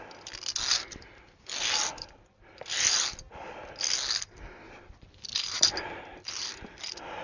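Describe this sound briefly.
Footsteps scraping and crunching on rock and grit, with metallic clinks of via ferrata carabiners on their lanyard and on the steel safety cable.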